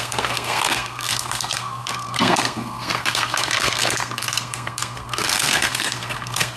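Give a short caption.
Blind-box toy packaging being opened by hand: the wrapper crinkles and tears in a steady stream of irregular crackles.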